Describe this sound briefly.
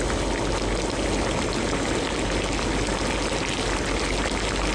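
Water with spices boiling in a pot on the stove: a steady bubbling hiss with fine crackles.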